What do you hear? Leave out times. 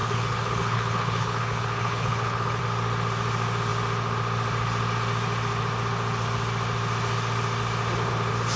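Engine of a yellow rail maintenance-of-way machine idling steadily with a deep hum.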